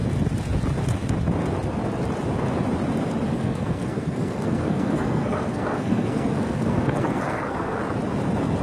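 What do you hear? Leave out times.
Strong wind rumbling on the microphone over rough sea, with waves washing and splashing against the raft.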